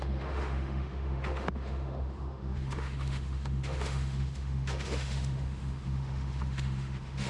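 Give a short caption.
Water sloshing and splashing around a kayak over a steady low engine-like hum, with scattered clicks and knocks, while a hooked bonito is played on rod and reel.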